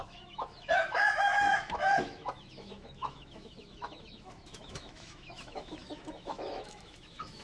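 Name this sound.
rooster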